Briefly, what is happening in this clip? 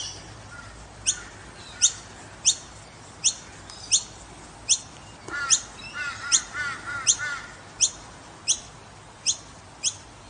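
Noisy miner fledglings calling.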